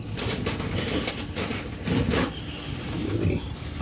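Kitchen clean-up handling noises: scattered small knocks and clicks with a few low murmured vocal sounds. Near the end a kitchen tap is turned on and water starts running into the sink.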